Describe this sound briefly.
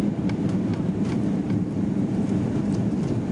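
Steady low drone inside an airliner cabin on its landing approach: engine and rushing-air noise at a constant level.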